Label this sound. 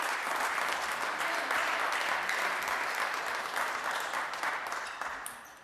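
applause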